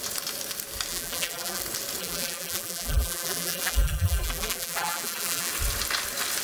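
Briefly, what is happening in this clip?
Skin-on chicken breasts searing skin-down in hot olive oil in a braising pan, the oil crackling and sizzling steadily as the skin begins to crisp.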